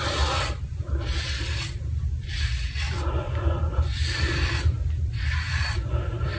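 Double-edge safety razor scraping through lathered stubble on the cheek: a series of faint, short rasping strokes, about one a second.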